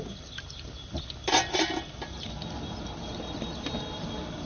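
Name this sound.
pot lid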